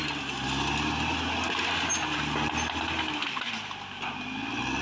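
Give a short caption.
Caterpillar D6R XL crawler bulldozer's diesel engine running hard as the dozer pushes earth and roots.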